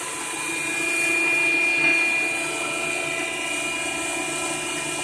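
Work air compressor running steadily: a constant mechanical drone with a steady high whine over it.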